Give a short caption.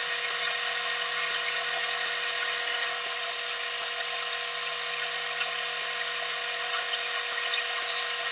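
Metal lathe switched on and running steadily, turning a cast iron chuck back plate: a steady mechanical whine with a thin high tone.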